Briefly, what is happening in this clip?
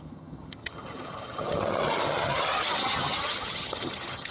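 Firecracker fuses burning after being lit.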